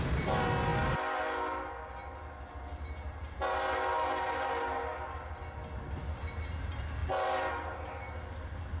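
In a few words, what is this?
train horn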